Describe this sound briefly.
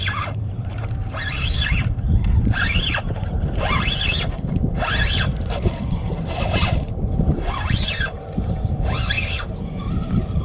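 Spinning reel being cranked against a hooked fish.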